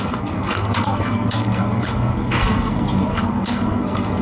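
Irregular light clicks and crinkles of fingers picking food out of an aluminium foil takeout tray, over a steady low hum.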